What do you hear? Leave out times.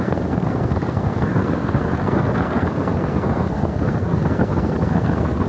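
Wind buffeting an outdoor microphone: a steady low rumble.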